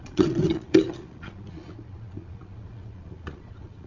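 Fire extinguisher being pressed into its metal mounting bracket: clinks and rattles in the first second, ending in a sharp click at about one second, then a single lighter click near the end.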